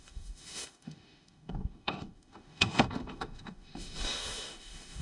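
Old iron key worked in the rusty lock of a wooden door: clicks and metal rattles from the lock, coming in clusters about two and three seconds in, then a scraping rustle about four seconds in.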